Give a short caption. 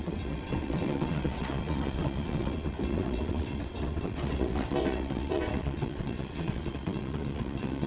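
Freight train rolling through a grade crossing.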